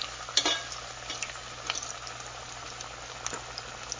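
Hot oil bubbling and sizzling around potato pieces frying in a pot, with scattered fine crackles and one sharper, louder clack about half a second in.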